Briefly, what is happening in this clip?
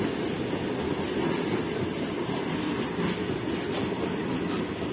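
Loaded covered freight wagons of a long goods train rolling past close by at speed: a steady, even rumble of steel wheels on the rails.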